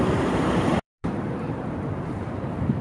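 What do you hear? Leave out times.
Busy city road traffic.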